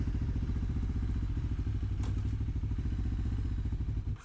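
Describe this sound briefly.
Ducati motorcycle engine running at idle.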